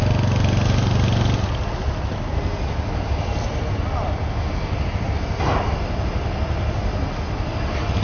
berlin, sonnenallee: aufgegebenes fimengelände - A100 - bauabschnitt 16 / federal motorway 100 - construction section 16: earthworks
different excavators, bulldozers and trucks during earthwork operations on the area of the former logistics company
april 16, 2015